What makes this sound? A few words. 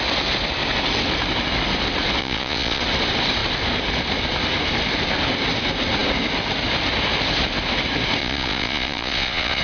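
freight train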